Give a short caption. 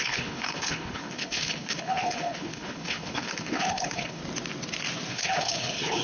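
Light handling sounds: scattered clicks and taps with crinkling of paper cupcake liners, as a small plastic mould and a stick press shapes into soft dalgona candy on a plate.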